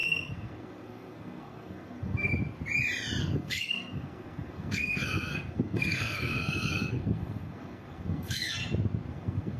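Caged green parakeet giving harsh, screeching squawks: about six separate calls, several sliding down in pitch, the longest near the two-thirds mark. A low rumbling background noise runs underneath.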